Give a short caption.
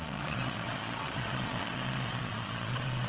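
2016 Toyota Tacoma's V6 engine running steadily under load as the truck crawls up a rock ledge, geared 99:1 with the TacoBox in low range.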